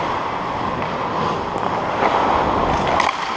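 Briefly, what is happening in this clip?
Hockey skate blades scraping and carving on rink ice, heard up close from a helmet-mounted camera, with a few sharp clacks of stick on puck.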